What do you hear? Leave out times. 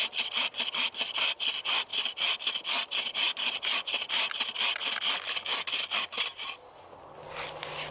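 Bucksaw cutting through a downed log with steady back-and-forth strokes.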